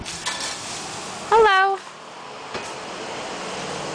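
A short, high voiced sound about one and a half seconds in, bending briefly and then held, is the loudest thing. Around it are faint scrapes and a couple of clicks from a shovel working a pile of branches and boards on concrete.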